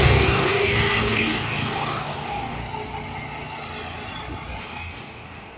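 Three-wheeled motorcycle taxi (mototaxi) driving past on the street, its engine hum and road noise loudest about the start and fading steadily as it moves away.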